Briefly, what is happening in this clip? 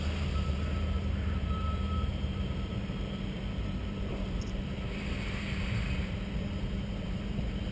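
A multirotor drone's electric motors and propellers hum steadily while it hovers, holding its position under GPS control.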